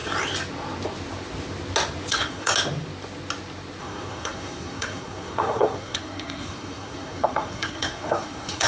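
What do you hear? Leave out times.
A metal spoon clinks and taps on a ceramic bowl and a glass in irregular sharp clicks as thick whipped coffee foam is scooped out and spooned onto the glass.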